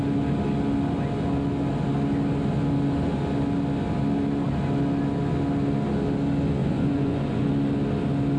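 Steady flight-deck noise of an Airbus A340 in its climb after takeoff: an even rush of airflow and engine noise with a low hum that comes and goes about once a second.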